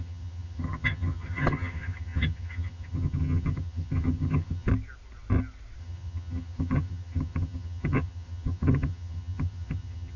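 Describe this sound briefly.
Wind rumbling steadily on an action camera's microphone, with irregular knocks and scuffs from a hiker's shoes, hands and gear scrambling over rock and grass.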